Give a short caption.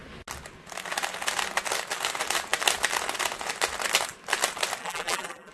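Stickerless 3x3 speedcube being turned by hand, its plastic layers clicking and clattering rapidly in several bursts with short pauses between, as the cube is scrambled.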